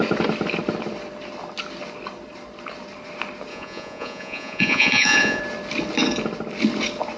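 Close-up chewing at first, then a fork scraping and clinking on a plate, with one loud clink that rings briefly about four and a half seconds in and a few lighter taps near the end.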